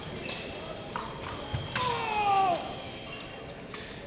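Fencers' footwork on the strip in an echoing gym: a few sharp foot knocks and stamps. About two seconds in there is a drawn-out tone that falls in pitch, likely a shoe squeak or a call.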